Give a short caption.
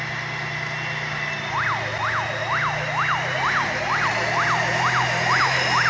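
A heavy vehicle's engine running with a steady low drone.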